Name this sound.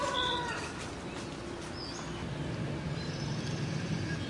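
rooster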